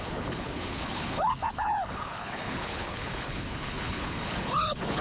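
Surf washing up over the sand at the shoreline, with wind on the microphone. Three brief high-pitched calls sound about one and a half seconds in, and one more near the end.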